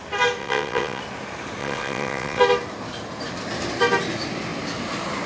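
Intercity bus horn sounding a two-tone toot: three quick blasts about half a second in, another near the middle, and a last one about four seconds in, over the bus's engine running as it pulls past.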